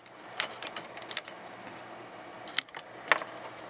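Irregular metallic clicks and clatter as a Lionel 2-4-2 Scout toy locomotive is handled and set down on three-rail tinplate track, its wheels knocking against the rails. The sharpest clicks come a little before the three-second mark.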